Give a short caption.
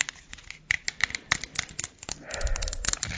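Irregular crinkling and crackling rustles, many small sharp crackles in clusters, typical of an ASMR handling trigger.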